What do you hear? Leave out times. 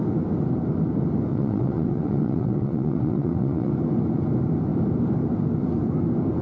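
Steady cabin noise inside a Boeing 747-400 in flight, heard from a seat over the wing: the low, even rush of airflow and the jet engines running, with a faint steady whine above it.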